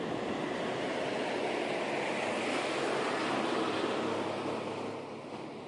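A loaded lorry passing close by: its engine and tyre noise builds to a peak about two and a half to three and a half seconds in, then fades.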